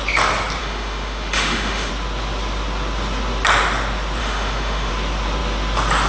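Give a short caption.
Table tennis rallies: the celluloid ball clicking off the rackets and the table in quick, irregular runs, with a few short high squeaks in between and a steady low hum underneath.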